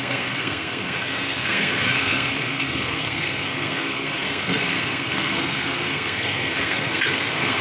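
Sliced onions sizzling in hot oil in a kadai, a steady hiss, with one short sharp click near the end.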